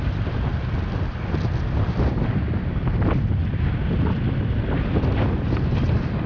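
Loud wind buffeting on the microphone of a motorcycle-mounted camera: an uneven low rumble.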